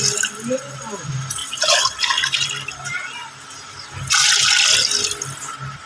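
Water poured from a steel tumbler into a large aluminium cooking pot of broth, splashing into the liquid in a short pour at the start and a longer one about four seconds in.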